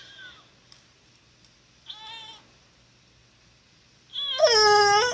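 An elderly woman whimpering and crying out while her teeth are being cleaned, her mouth held open. There is a short, high whimper about two seconds in, then a louder, longer wail about four and a half seconds in.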